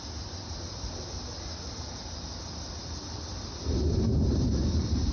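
A low rumble of thunder starts suddenly about four seconds in and fades over a second and a half, over a steady chorus of crickets.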